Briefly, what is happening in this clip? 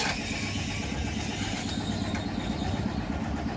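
An engine running steadily at idle, a low continuous hum.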